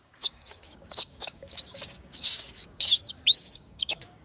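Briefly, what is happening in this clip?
Newborn macaque screaming in distress as its mother pulls it about.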